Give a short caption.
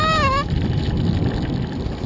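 Wind rushing over the microphone and the rattle and clicks of a bicycle rolling over the road.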